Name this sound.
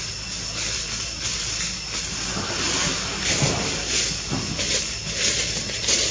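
dog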